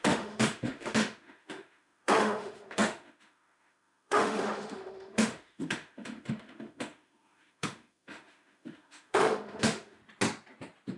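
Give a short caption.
Small toy basketball bouncing on the floor and striking an over-the-door mini hoop, a long irregular run of sharp knocks that ring briefly in the small room. Some knocks come in quick runs as the ball bounces a few times.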